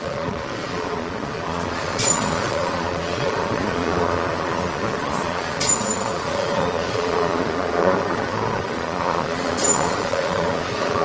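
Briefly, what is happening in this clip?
Large triple-expansion steam pumping engine running slowly, heard from beneath it: a steady mechanical hum and clatter.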